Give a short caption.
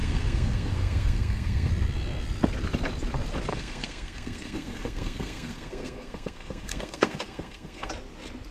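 Mountain bike rolling down a dirt and stony singletrack.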